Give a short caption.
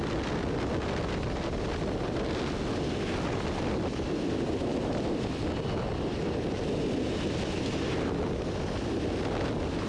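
Honda Rebel 300 single-cylinder motorcycle cruising at road speed: steady wind rushing over the microphone, with engine and road noise beneath it.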